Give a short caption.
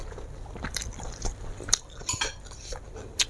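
A person chewing close to the microphone, with frequent irregular wet mouth clicks and smacks, while fingers pick at fried fish on a banana leaf.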